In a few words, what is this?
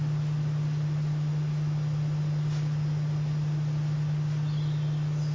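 hum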